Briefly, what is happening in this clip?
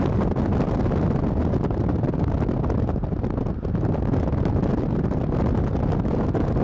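Wind buffeting the camera microphone: a steady, low rumbling noise with no break.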